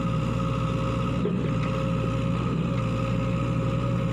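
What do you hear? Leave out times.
Sany SY55C mini excavator's diesel engine running steadily as the machine digs, with a steady high tone over the engine.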